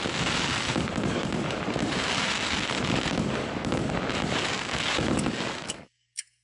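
Many fireworks going off at once: a dense, continuous crackle studded with sharp bangs, cutting off suddenly about five and a half seconds in, followed by one short crack.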